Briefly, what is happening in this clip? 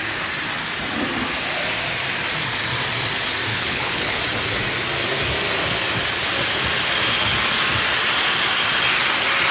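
Lima HO-scale NSWGR C38 model steam locomotive and its passenger coaches running on the layout track.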